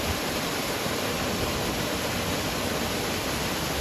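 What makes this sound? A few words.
flowing water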